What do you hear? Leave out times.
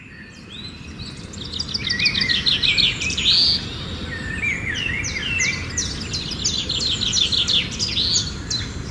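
Birdsong.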